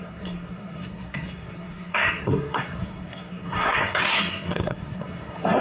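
Small metal padlock parts and tools clicking and clattering against a hard desk as they are handled and set down: a few sharp clicks about two seconds in, a longer rattling clatter around four seconds, and another short clatter near the end.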